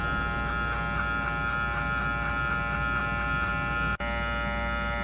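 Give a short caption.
Electric hair clippers running with a steady buzz while cutting short hair at the sides and back of the head.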